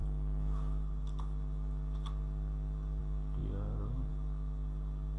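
Steady electrical mains hum on the recording. Around the middle come a few faint computer keyboard clicks as a filename is retyped.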